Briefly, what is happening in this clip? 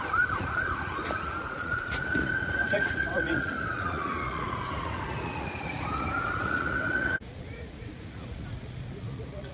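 An emergency vehicle siren wails, rising and falling slowly.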